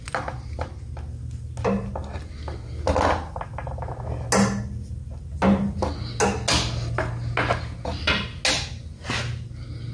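Brass hose fittings, a worm-gear hose clamp and a metal multi-tool clinking and knocking against a wooden board as they are handled and set down: a dozen or so irregular sharp clicks, the loudest a little over two and a half seconds in. A steady low hum sits underneath.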